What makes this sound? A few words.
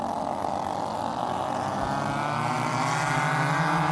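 model airplane engine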